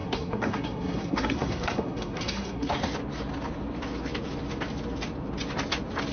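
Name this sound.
keyboard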